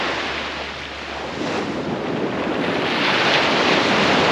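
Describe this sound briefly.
Gentle surf on a sandy beach: small waves breaking and washing up the shore.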